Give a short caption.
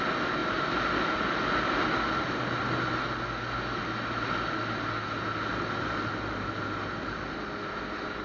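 Steady wind rush and the running drone of a Yamaha FZ-09's three-cylinder engine while riding at a steady road speed.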